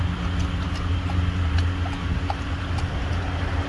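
Golden retriever lapping water from a bowl, soft wet clicks every so often, over the steady low hum of an idling car.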